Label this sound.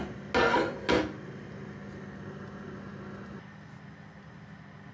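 cutlery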